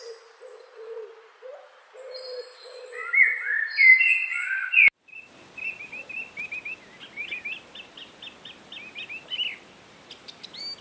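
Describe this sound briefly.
Birds chirping and calling, with quick runs of repeated high notes, for the first two-thirds.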